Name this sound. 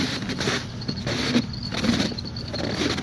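footsteps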